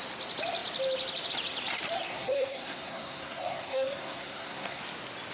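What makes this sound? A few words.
cuckoo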